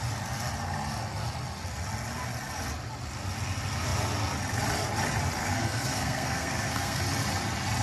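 Several demolition derby cars' engines running and revving together in a dirt arena, a steady low rumble with no single loud crash standing out.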